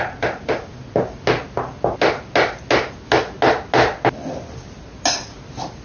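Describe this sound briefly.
Table knife cutting a frosted cake in a metal baking pan.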